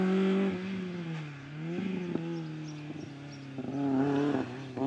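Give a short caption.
Peugeot 106 hatchback race car's engine revved hard, its pitch climbing through each gear and dropping at shifts and braking.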